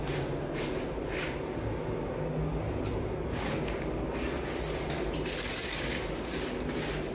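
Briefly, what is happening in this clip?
Self-adhesive bitumen waterproofing membrane and its plastic backing film rustling and crinkling as they are handled and pressed down by hand, in short bursts.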